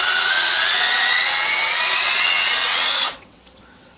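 DeWalt 12 V cordless drill running under load, boring into a birch log, its pitch slowly rising; the motor cuts off suddenly about three seconds in.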